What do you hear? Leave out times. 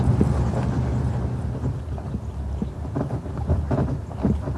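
Road rumble and loose rattling of a bass boat being towed on its trailer behind a pickup truck, with wind over the boat deck.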